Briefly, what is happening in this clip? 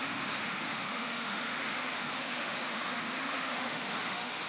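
A field of midget race cars running flat out around a dirt oval. Several engines overlap in a continuous loud drone, their pitch rising and falling as the cars pass and back off through the turns.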